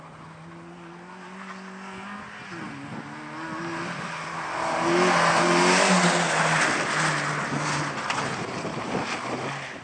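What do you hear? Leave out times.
Ford Puma rally car approaching at speed and passing by, its engine revving up and dropping back through gear changes.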